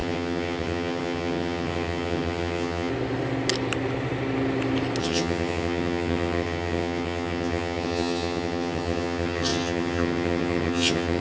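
Steady low electrical hum, like a fan or appliance running in the room, with a few faint light clicks scattered through it, such as a metal pick tapping the hub's bearing seal.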